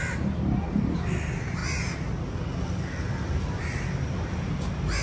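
Crows cawing, about five short calls spread over a few seconds, over a steady low background hum.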